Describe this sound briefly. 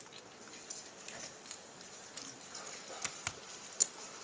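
Poker chips clacking as players handle their stacks at the table.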